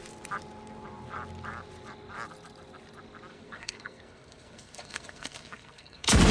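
Ducks quacking faintly a few times, then about six seconds in a single loud gunshot from a homemade plastic/resin composite zip gun that cuts across everything.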